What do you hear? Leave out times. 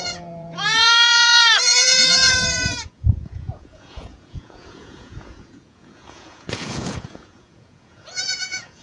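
Young lambs and goat kids bleating over and over in high, wavering calls, in bouts with short quiet gaps between, now and then two calling close together; a few lower calls are mixed in.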